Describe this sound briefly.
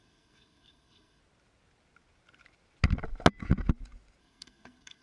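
A freshly landed fish flopping and slapping on concrete pavement.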